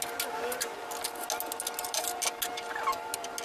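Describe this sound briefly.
Small brass air-line fittings and couplings clicking and clinking together as they are handled, a string of irregular sharp metallic ticks over a faint steady hum.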